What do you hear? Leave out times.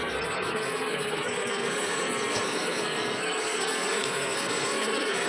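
Auger powder filling machine running with a steady hum and hiss.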